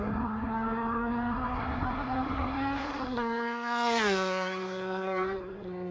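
Triumph three-cylinder street bike accelerating toward the listener, its engine note climbing steadily, then passing close by about four seconds in with a brief rush of noise and a steep drop in pitch. It carries on away at a lower, steady note.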